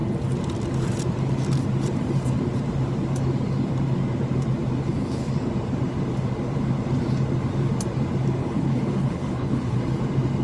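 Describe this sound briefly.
Steady cabin noise inside a Boeing 737-800 airliner descending on approach: the even drone of its engines and the airflow, with a strong low hum underneath.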